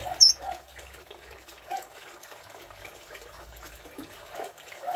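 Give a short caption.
Red-rumped parrots in an aviary giving short, soft chirps and twitters.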